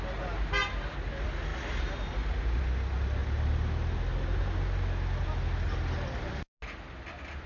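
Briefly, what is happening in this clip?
Outdoor scene at a building fire: a heavy low rumble of wind on the microphone, with background voices and vehicle horns sounding.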